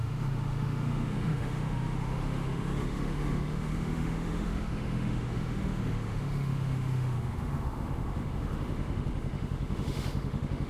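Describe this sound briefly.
Yamaha R3's 321cc parallel-twin engine running under way.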